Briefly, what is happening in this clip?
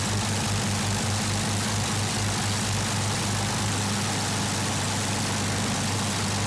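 Both Merlin V12 engines of a de Havilland Mosquito idling together on the ground with propellers turning.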